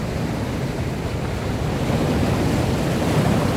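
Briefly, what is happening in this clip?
Ocean surf rushing through a rocky channel: a steady wash of churning, foaming water.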